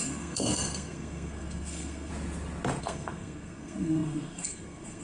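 Dishes clinking on a tabletop as ceramic bowls and a wire whisk are handled beside a glass mixing bowl: one sharp knock about half a second in, then a few lighter clinks around three seconds.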